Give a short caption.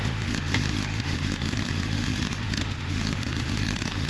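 A vehicle engine running steadily at low speed while moving a trailer, with the trailer rattling, clattering and scraping throughout.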